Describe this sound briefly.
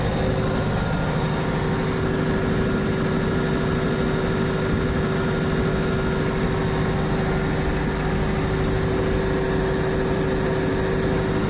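Large diesel generator set starting.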